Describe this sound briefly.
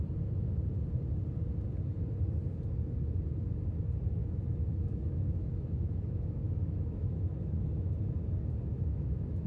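Airliner cabin noise on landing approach: steady low rumble of the turbofan engines and airflow heard from a window seat over the wing.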